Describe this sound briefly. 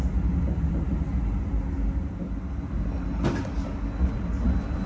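Tram running along its rails: a steady low rumble, with a few sharp clicks now and then.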